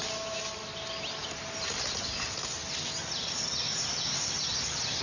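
A European bison grazing, with soft rustling and tearing of grass and a faint knock about one and a half seconds in. Over it, a bird sings a high, repeated phrase from a little past halfway to near the end.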